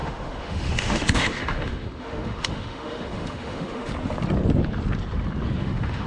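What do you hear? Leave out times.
Mountain bike rolling along a dirt singletrack: a steady rumble of tyres on the trail and wind buffeting the microphone, broken by sharp rattles and knocks as the bike goes over bumps.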